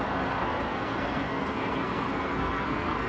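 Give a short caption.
GAZ-3309 garbage truck's diesel engine running at a steady idle, an even close hum.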